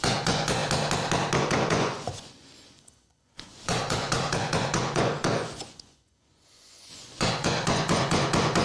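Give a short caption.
Chisel driven by rapid, light mallet taps, chopping waste out of a half-blind dovetail socket in many small chops.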